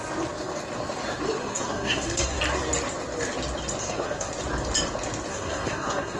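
Stainless steel pot of chopped tomatoes cooking on an electric hob: a faint simmering hiss with a few small pops.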